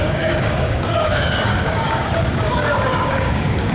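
Basketball being dribbled on a hardwood gym floor, with indistinct voices of players and spectators carrying through a large gym.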